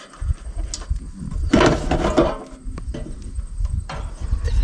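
Handling noise from fitting an RV water heater into its sheet-metal wall opening: scattered clunks, clicks and scraping as the unit and its gas line are worked into place, loudest about two seconds in. A low wind rumble on the microphone runs underneath.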